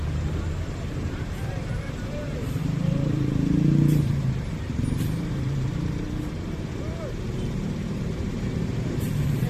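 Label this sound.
traffic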